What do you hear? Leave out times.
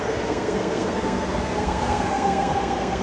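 Madrid Metro electric train running through an underground station.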